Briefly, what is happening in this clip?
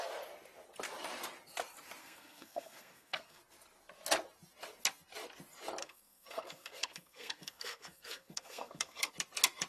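Rapid, irregular clicking and rubbing as the yellow push cable of a drain inspection camera is fed by hand into the pipe.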